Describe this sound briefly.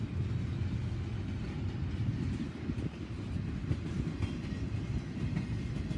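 Double-stack intermodal freight train's container cars rolling past: a steady rumble of steel wheels on rail.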